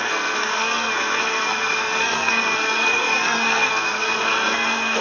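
Shinon electric food chopper running steadily, its blades grinding cooked shami kabab mixture of meat and lentils. The motor gives a steady high whine over the grinding.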